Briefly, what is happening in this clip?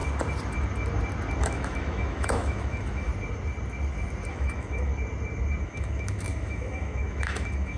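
A steady, high, pulsing insect trill over a constant low hum.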